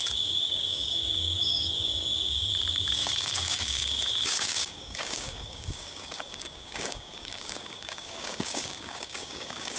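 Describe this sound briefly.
Footsteps crunching through dry leaf litter and twigs, over a steady high-pitched insect trill.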